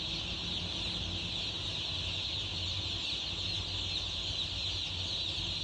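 A large flock of day-old chicks peeping all at once: a dense, steady, high-pitched chorus of cheeps.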